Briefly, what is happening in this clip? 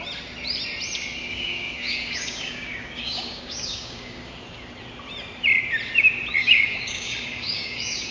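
Duckling peeping.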